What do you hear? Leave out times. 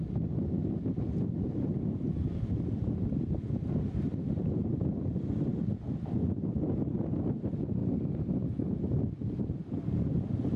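Wind buffeting an outdoor microphone.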